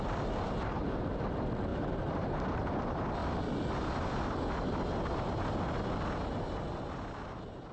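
Steady rushing noise of a Sur Ron electric dirt bike being ridden, mostly wind on the microphone along with rolling noise. It fades out near the end.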